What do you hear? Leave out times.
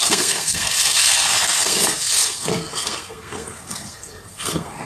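Hands squeezing soap-soaked sponges in thick suds, in long noisy squeezes of the foam.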